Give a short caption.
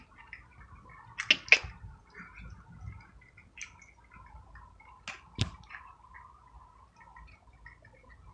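Cats chewing dry kibble.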